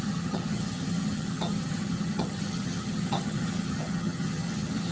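Metal ladle stirring and scraping a stir-fry in a carbon-steel wok, a stroke about once a second, with the food sizzling. Under it runs the steady low hum of the commercial wok range.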